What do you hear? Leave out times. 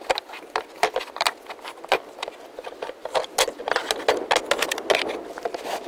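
Wooden pallet boards knocking and clattering as they are handled, set down and slid against one another and a wooden cable-reel disc, in many sharp, irregular knocks and clicks.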